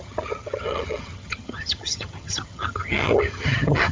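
A woman whispering close to the microphone, breathy and unvoiced, with small clicks between the words.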